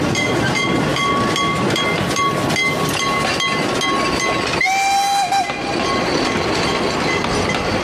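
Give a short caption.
Narrow-gauge steam locomotive I K 54 working past.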